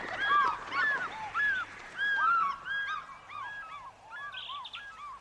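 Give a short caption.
A flock of birds calling.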